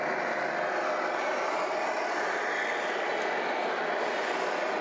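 Simulated diesel engine sound from the sound module of a radio-controlled semi-truck, running steadily over the constant hubbub of a busy hall; a low hum stops about half a second in.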